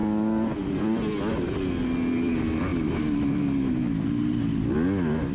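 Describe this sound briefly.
Yamaha motocross bike engine revving hard and backing off over and over as it is raced.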